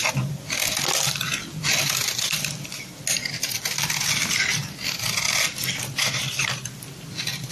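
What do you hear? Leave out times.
A snap-off utility knife blade shaving curls off a hard, nine-month-dried bar of 72% laundry soap: irregular strokes of crunchy scraping, each made of many small crackles. A faint steady low hum lies underneath.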